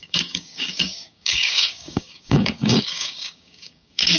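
Irregular scraping, rubbing and clattering of a handheld camera being moved close to its microphone while small plastic toy figures and a plastic toy carousel are handled on a table. A short high vocal sound comes near the end.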